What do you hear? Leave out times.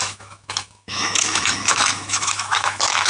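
Cardboard box and packaging handled close by: irregular crinkling, rustling and small clicks.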